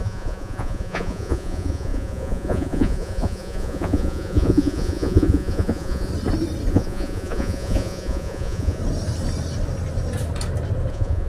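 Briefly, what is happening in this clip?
Miniature steam railway train running on the line.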